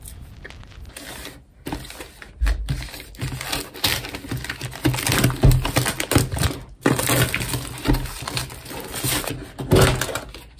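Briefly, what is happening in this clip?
Plastic and cardboard packaging of a boxed instant meal being handled and opened.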